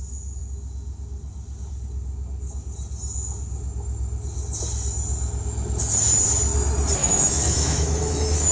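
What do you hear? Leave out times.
WDP4D diesel locomotive, with its EMD two-stroke engine, hauling a passenger train past at speed.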